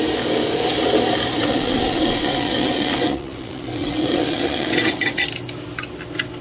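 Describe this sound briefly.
N-scale model diesel locomotive running slowly along the track, its small electric motor whirring faintly.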